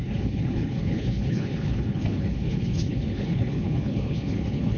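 Steady cabin noise inside an Airbus A320 airliner on descent: a dense low rumble of the engines and airflow, with a few faint steady tones running through it.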